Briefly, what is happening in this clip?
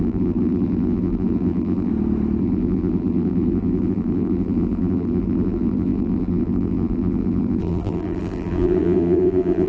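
Kawasaki Ninja H2's supercharged inline-four idling steadily at a standstill.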